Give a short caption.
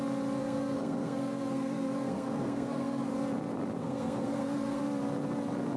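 AE86 Pro Max quadcopter drone's motors and propellers whining steadily in flight, heard from a camera slung directly beneath it, with wind noise on the microphone.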